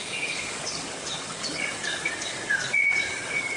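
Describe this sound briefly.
Several songbirds chirping and whistling over the steady rushing of a flowing stream.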